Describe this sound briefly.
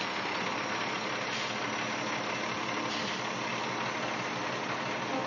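Ready-mix concrete truck's diesel engine running steadily.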